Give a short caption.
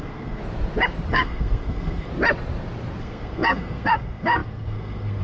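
Bhotiya puppy barking in short, high yips, eight barks in all, coming in a pair, a single, a quick three and a final pair.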